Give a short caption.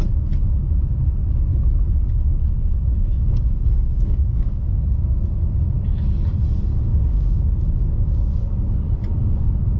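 Steady low rumble of a car's tyres and engine, heard from inside the cabin while driving along a rough, patched road, with a few light knocks.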